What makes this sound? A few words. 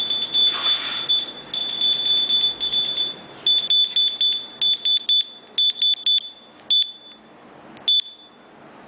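RFID reader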